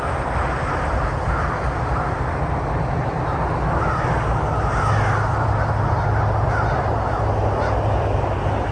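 A large flock of crows cawing, many calls overlapping into a continuous chorus, with a low steady rumble underneath.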